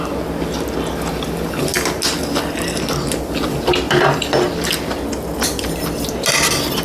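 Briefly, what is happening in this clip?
Close-miked eating sounds: two people biting and chewing spicy stir-fried chicken, with many small clicks of chopsticks and spoons against bowls and the metal pan, and a few louder bites or scrapes, over a faint steady hum.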